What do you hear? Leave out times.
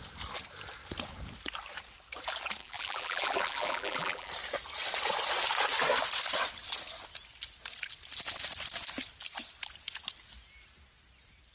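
A dog wading and swimming in a pond, the water sloshing and splashing around it in two spells.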